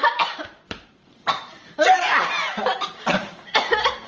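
Excited voices exclaiming and laughing without clear words, with short cough-like bursts. There is a brief lull about a second in.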